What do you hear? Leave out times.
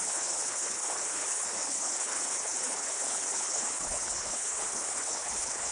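Steady high-pitched insect chorus over the even rush of a rocky stream.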